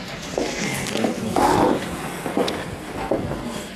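Handling and movement noise in a hall with a stone floor: scattered knocks, clicks and footsteps as people move about, with a louder burst about one and a half seconds in.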